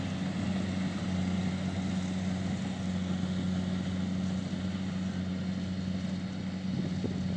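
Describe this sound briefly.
Kubota DC70Plus rice combine harvester working in the crop: its diesel engine runs steadily under load along with the churn of the cutting and threshing gear, a continuous drone.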